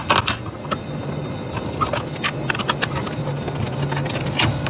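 Scattered small clicks and ticks of a screwdriver turning small Torx screws out of a plastic data-module housing, with a couple of sharper clicks near the end.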